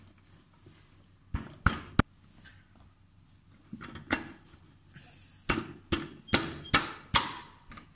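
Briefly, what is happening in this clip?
Scattered metal clicks, scrapes and knocks as a steel front axle is worked through a scooter's front wheel hub and fork by hand.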